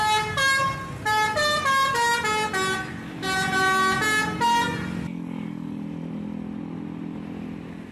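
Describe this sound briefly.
Bus telolet horn.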